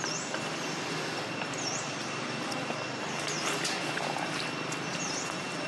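Forest ambience: a short, high down-and-up chirp repeating about every two seconds over a steady high insect drone, with scattered light clicks and rustles.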